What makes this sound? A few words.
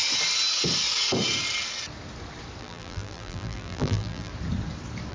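power tool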